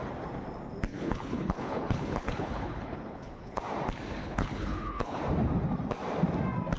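Firecrackers going off in irregular sharp bangs, some in quick runs, over the steady hiss of a ground fountain firework (anar) spraying sparks.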